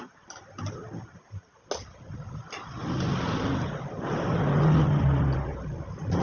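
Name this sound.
vehicle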